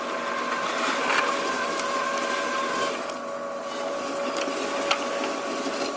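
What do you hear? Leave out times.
Worx Landroid M WR141E robotic lawn mower running while it mows, heard from a camera riding on its deck: a steady electric motor whine in several pitches over a rushing hiss.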